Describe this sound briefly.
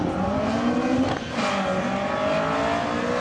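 Ford Puma sprint car's engine revving hard on a timed run. The note climbs and drops back again and again as it changes gear and slows for the corners.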